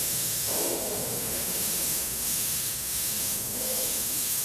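Hand-held spray gun hissing steadily as it sprays a heat-tint-removing pickling and passivating liquid onto stainless steel weld seams. The hiss swells slightly a few times as the gun sweeps.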